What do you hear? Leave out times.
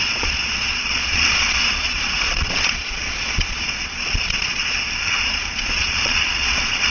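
Wind rushing and buffeting over a helmet-mounted GoPro Hero3 while windsurfing, a steady deep rumble with hiss. Short knocks and splashes come through at irregular moments as the board runs over chop.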